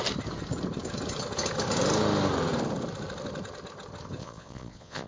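Briggs & Stratton 550EX 140cc lawn mower engine pull-started on a shot of starting fluid: it catches, runs for a couple of seconds with its pitch rising and then falling, and dies away. Running only on the fluid shows that spark and compression are good and that the carburetor is not delivering fuel. A sharp click near the end.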